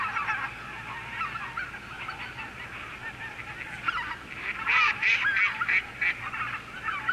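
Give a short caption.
A flock of wild geese on the water calling continuously, many short honking calls overlapping.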